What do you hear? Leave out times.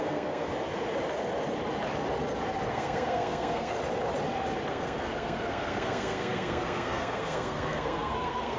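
A JR East E231-500 series Yamanote Line electric train running into the station platform. The motor whine falls steadily in pitch as the train brakes.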